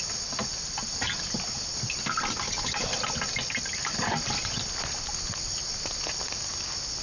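Steady high-pitched chorus of insects, with scattered light taps and rustles as a small fish is handled and picked up off the dirt, and a louder rustle near the end.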